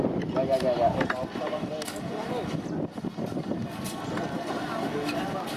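Indistinct voices of people talking in the background, over steady outdoor noise, with scattered light clicks and knocks.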